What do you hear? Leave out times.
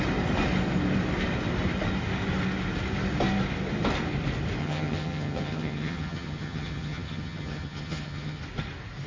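Railway passenger carriages rolling past at low speed, their wheels clicking and clattering irregularly over rail joints and points.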